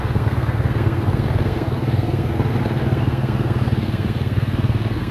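A motor engine running steadily with a fast, even low throb, growing fainter near the end.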